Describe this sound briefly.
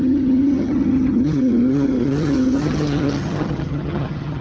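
Dirt bike engine being ridden hard over rough ground, revving up and easing off again and again, its pitch climbing and falling with each burst of throttle and gear change. There are several brief lulls where the throttle is shut off.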